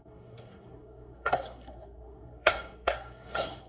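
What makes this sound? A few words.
spoon and bowl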